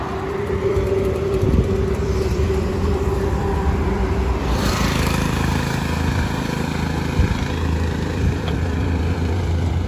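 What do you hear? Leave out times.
Road traffic: engines of passing cars and heavier vehicles with tyre noise, continuous and steady.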